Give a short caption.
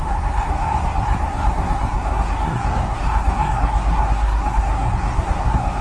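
Steady low machine hum with a thin steady whine above it, unchanging throughout.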